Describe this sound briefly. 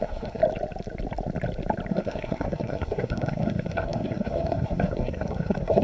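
Sea water heard through a camera held at the surface.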